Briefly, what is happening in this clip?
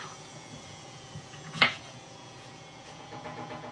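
A kitchen knife slicing tomatoes and knocking on the cutting board in sharp clicks.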